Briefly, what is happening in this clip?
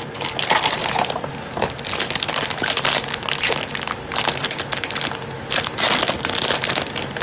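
A cardboard blind box being picked and torn open by hand.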